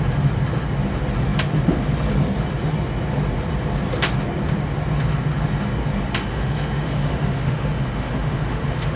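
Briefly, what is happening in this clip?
Steady low rumble of a passenger rail car running at speed, heard from inside the car, with sharp clicks scattered through it. A freight train passes close by on the adjacent track.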